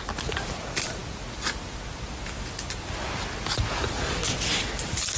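Scattered faint clicks and taps, then near the end a foil trading-card pack crinkling as it is picked up and opened by hand.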